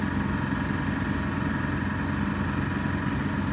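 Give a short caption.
Pot of meat broth boiling hard on the stove under a steady, even hum with a faint whine.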